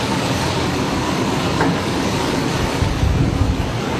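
Storm wind and heavy seas making a steady roar with a deep low rumble, with wind buffeting the microphone.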